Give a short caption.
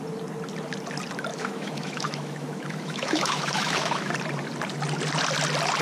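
Small lake waves lapping and washing over a shallow stony shore.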